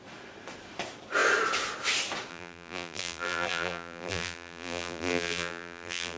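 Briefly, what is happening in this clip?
A man's sharp, forceful breaths and hissing mouth sounds, made in quick, irregular short bursts as he moves through qigong martial-arts forms.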